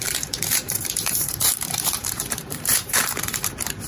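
Plastic wrapper of a 2021 Donruss baseball card pack crinkling as it is torn open by hand, a rapid run of crackles that is loudest about three seconds in.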